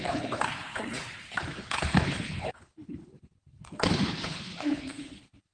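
Table tennis ball clicking off paddles and the table during a rally. Voices ring out twice, echoing in a large hall.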